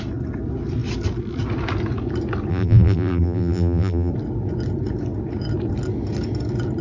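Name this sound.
cat eating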